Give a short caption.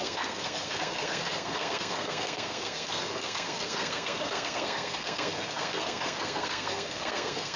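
A rain shower falling on a paved alley: a dense patter of drops and splashes over a steady hiss.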